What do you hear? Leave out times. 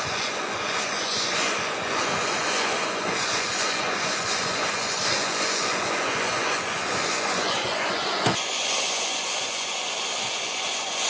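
A run of sharp clicks and knocks.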